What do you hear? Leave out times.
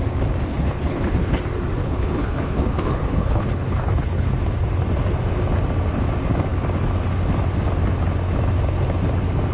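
Outboard motor on a small skiff accelerating.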